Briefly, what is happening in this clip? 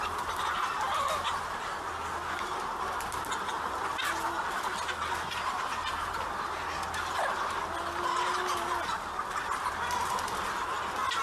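A large flock of broiler chickens clucking and calling continuously, many birds at once blending into a steady chatter, with scattered short clicks.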